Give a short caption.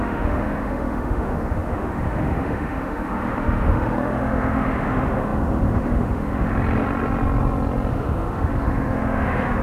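A homemade paramotor's single-cylinder four-stroke engine, fitted with a chambered aluminum muffler, running loud and steady at high power, heard close up from on board.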